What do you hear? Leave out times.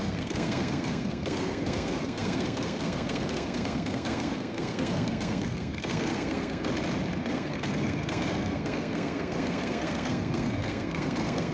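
A long barrage of ground firecrackers going off in a dense, continuous crackle of rapid bangs.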